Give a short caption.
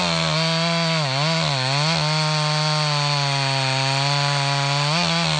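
Husqvarna 254XP two-stroke chainsaw, freshly overhauled, running at full throttle through a 25-inch sugar maple log with an 18-inch bar and .325 chain. The engine pitch keeps dipping as the chain loads in the cut and climbing back.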